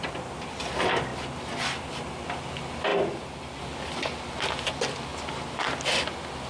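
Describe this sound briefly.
Metal knocks and clunks as a radiator is handled and worked into place in a car's front end.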